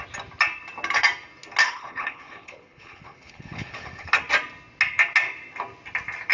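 Irregular metal clinks and knocks, some ringing briefly, as steel parts of a concrete block-making machine are fitted together by hand.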